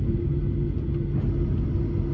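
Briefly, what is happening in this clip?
Cabin noise of a Boeing 737 rolling on the ground after landing: a steady low rumble from the wheels and engines, with an engine hum underneath.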